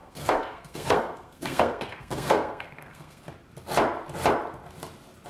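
Chef's knife coarse-chopping an onion on a plastic cutting board: about eight sharp chops, roughly two a second, with a short pause about halfway through.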